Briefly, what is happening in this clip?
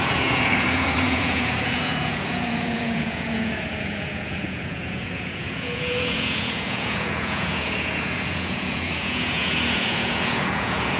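Steady low rumbling background noise.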